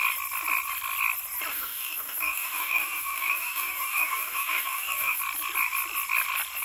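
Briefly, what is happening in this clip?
A dense chorus of frogs calling steadily, with a fast, even high-pitched pulsing running above it.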